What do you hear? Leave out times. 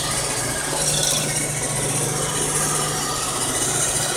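iRobot Roomba Pet Series robot vacuum running: a steady mechanical whir with a low hum under it.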